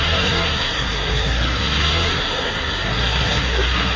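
Forklift engine running steadily, its low hum shifting in pitch and level about two and a half seconds in and again around three seconds, as the truck is worked.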